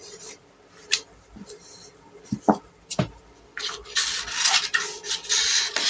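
A few light taps, then a hand rubbing and sliding across a large sheet of pattern paper, a dry rustling rub through the second half.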